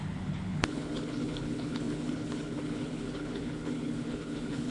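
A steady low hum with a faint higher tone, starting with a click about a second in. Over it come faint light ticks of a wooden stick stirring a thick mixture in a small plastic cup.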